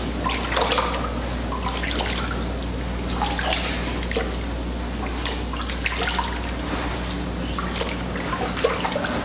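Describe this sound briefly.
Water dripping and trickling in irregular little ticks, over a steady low hum.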